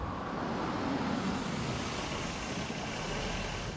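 Road traffic noise: a steady rush of a vehicle driving on a city street, swelling about a second in and dropping off sharply near the end.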